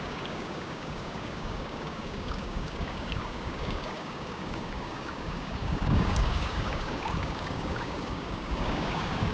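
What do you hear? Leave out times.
Shallow river rapids rushing and splashing steadily over stones.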